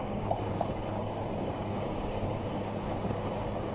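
Honda Gold Wing's flat-six engine and the wind of the ride, heard while cruising at steady speed: a continuous low drone with wind noise over it.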